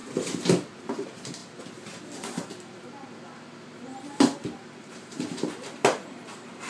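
A kitten's paws knocking and scraping on a cardboard box as it jumps at a dangling string toy: a string of sharp knocks, the loudest about four and five and a half seconds in.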